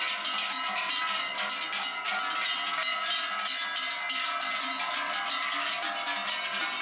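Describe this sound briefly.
Many large cowbells worn by a passing herd of cattle clanging together without a break, a dense jangle of overlapping bell tones.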